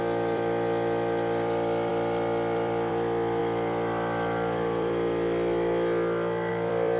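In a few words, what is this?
spray gun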